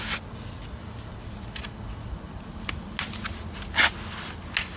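Handling noises from a plastic-cased e-bike battery being turned over and examined: three sharp clicks and taps in the second half, about a second apart, over a low background.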